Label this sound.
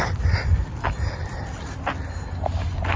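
laugh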